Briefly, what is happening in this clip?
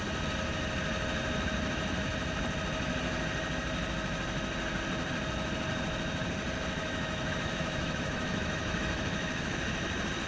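Bell helicopter running, heard from aboard: steady rotor and engine noise with a constant high whine, as it moves low over the airport apron.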